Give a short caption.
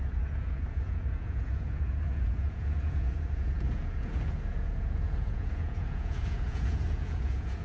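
Car driving, heard from inside the cabin with a window open.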